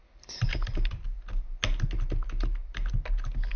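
Typing on a computer keyboard: a quick, uneven run of keystrokes, starting about half a second in.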